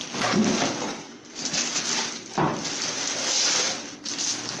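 Clear plastic wrapping rustling and crinkling as a plastic rainwater filter is lifted out of its cardboard box and pulled out of its bag, with two sharp knocks, about half a second and two and a half seconds in.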